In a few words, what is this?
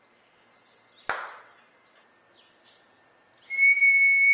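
hand clap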